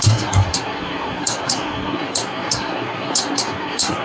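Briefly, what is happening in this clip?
Computer mouse clicks and keyboard key presses at an irregular pace while 3D models are moved and rotated, over a steady background hiss and hum, with a few dull low thumps.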